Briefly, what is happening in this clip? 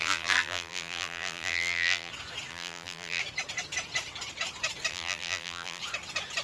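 Birds squawking with short, harsh calls scattered irregularly, a few of them louder and sharper.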